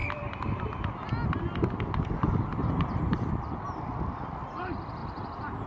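A referee's whistle gives one short, steady blast right at the start. Indistinct shouts and calls from players and spectators follow.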